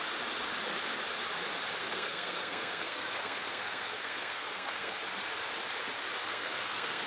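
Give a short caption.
Steady rush of falling water, an even hiss that does not change.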